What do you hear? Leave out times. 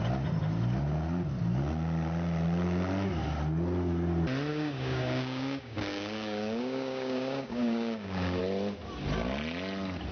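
Off-road trial buggy's engine running steadily at low revs as it crawls over rock.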